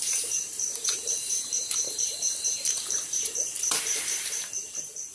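An insect chirping steadily in the forest background: a high, evenly pulsed trill that keeps going. Faint clicks from eating and handling food are scattered through it, with one sharp click about four seconds in.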